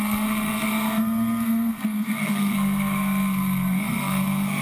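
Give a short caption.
Sport motorcycle engine at speed, heard from the rider's position on the bike. The engine note climbs and drops several times as the rider opens and closes the throttle through corners, with a steady rush of wind.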